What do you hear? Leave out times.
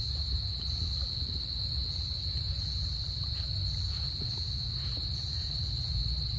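Insect chorus in the forest: a continuous high-pitched trill.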